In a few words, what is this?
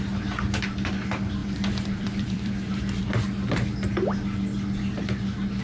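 stick blender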